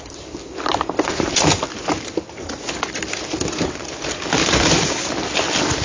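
Dry leaves, twigs and undergrowth rustling and crackling as someone pushes through thick forest on foot, with a cluster of sharp snaps between a half and one and a half seconds in and another burst of rustling a little before five seconds.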